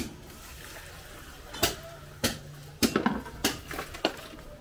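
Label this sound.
footsteps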